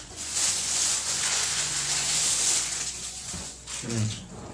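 Thin plastic food bag crinkling and rustling as it is handled over a bowl. The sound is loud for about three and a half seconds, then dies away.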